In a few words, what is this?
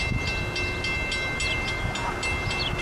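crossing bell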